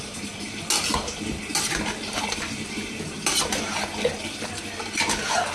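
A steel spatula stirs a wet mix of chicken, potatoes and yogurt in a metal cooking pot, scraping and clinking against its sides several times, with a soft sizzle from the pot underneath.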